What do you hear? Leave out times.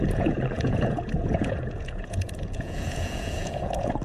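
Scuba breathing heard underwater.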